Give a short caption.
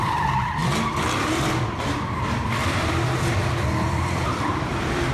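Cars doing donuts: engines held at high revs, the pitch rising and falling, over continuous tyre squeal and skidding.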